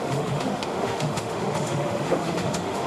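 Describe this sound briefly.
Miniature railway carriages rolling past on a ground-level track: a steady rumble of steel wheels on the rails, with quick clicks of the wheels over rail joints.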